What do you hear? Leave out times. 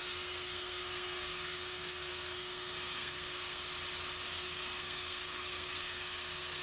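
Hitachi cordless drill running steadily with a buffing pad on a plastic pickguard: an even motor whine with the hiss of the pad rubbing the plastic.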